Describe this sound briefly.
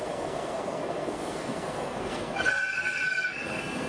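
JR EF65 electric locomotive passing through the station and running away down the line: a steady noise of wheels on rails.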